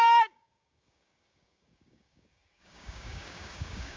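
A woman's long, steady-pitched call to the sheep ends about half a second in. Near silence follows, then from about three seconds comes rushing, rustling noise with dull low thumps.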